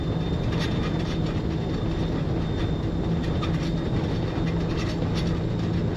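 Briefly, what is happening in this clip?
Schynige Platte Railway electric rack train running down its Riggenbach rack line.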